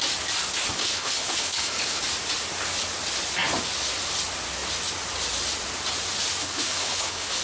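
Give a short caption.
Chip brush spreading wet epoxy on a surfboard.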